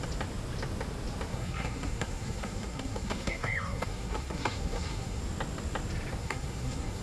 Soundscapes > Nature
woodpecker et alt
Soundscape of dawn in a rural landscape. You can hear: turtledoves, pheasants, magpies, grey crows, sparrows and several other unidentified birds. In the background, there is the chirping of crickets and the sound of cars in the distance or passing on a gravel road near the house. In particular, in this recording, you can hear the sound of a woodpecker repeatedly tapping on the bark of a tree not far from the recording point.
ambience, birds, dawn, field-recording, freesound20, italy, nature, outdoor, summer